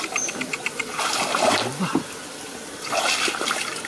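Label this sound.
wading footsteps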